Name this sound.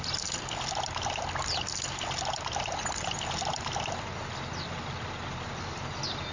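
pouring water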